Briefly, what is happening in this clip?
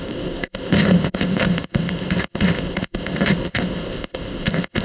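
Small plastic clicks and rattles of model-kit parts and sprue being handled and snipped with hobby nippers, over a steady low hum.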